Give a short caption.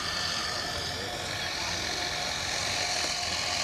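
Small model turboprop turbine on a Big Stick RC plane running: a steady high whine mixed with propeller noise, growing louder as the plane comes in low.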